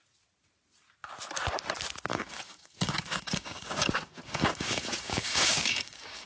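Handling noise close to the microphone: rustling, scuffing and sharp knocks as the recording device is picked up and moved, starting about a second in and briefly dipping around two and a half seconds in.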